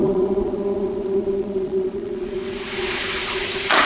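A low, steady drone fades slowly away, then a single sharp knock sounds near the end, loud enough to be heard plainly across the room.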